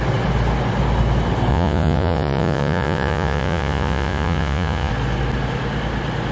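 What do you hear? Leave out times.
Class 222 Meridian diesel multiple unit running into the platform.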